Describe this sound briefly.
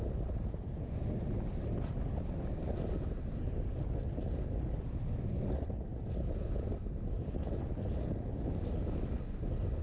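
Loud, steady rush of wind buffeting the microphone of a glider-mounted camera during hang-glider flight, a deep rumble without breaks.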